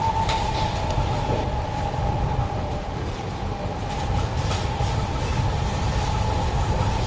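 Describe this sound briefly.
Traction motor whine of a Kawasaki-CRRC Sifang C151A metro train, heard from inside a passenger car. It carries an echoey ring and falls slowly in pitch as the train slows, over a steady rumble from the wheels on the track.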